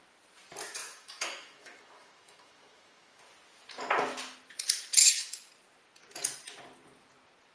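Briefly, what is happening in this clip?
Steel bar clamps being set on a plywood strip and tightened: metal clanks, clicks and rattles in several short clusters.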